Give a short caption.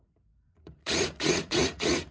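Cordless drill run in short trigger bursts, its bit grinding into a fiberglass boat transom to score the gelcoat around freshly drilled holes.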